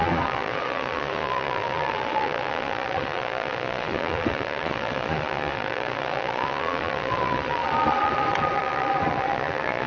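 Steady background noise with a steady hum, over which a siren-like wail twice rises quickly and then slowly falls.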